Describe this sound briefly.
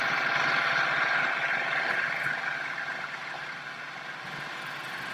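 A machine running steadily with a high, even whine, heard in three stretches that are cut together.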